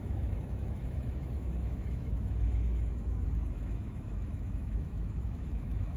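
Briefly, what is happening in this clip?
Low, steady rumble of city street traffic and riding noise heard from a moving bicycle.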